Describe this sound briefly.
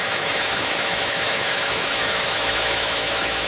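Hypertherm Powermax45 plasma cutter cutting circular holes in steel plate.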